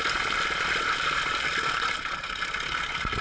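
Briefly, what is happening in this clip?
Electric trolling motor running with a steady whine, its propeller churning and splashing water near the surface.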